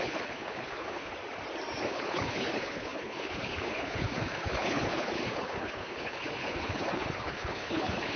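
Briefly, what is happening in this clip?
Small sea waves washing up and draining back over a sandy shore in repeated swells.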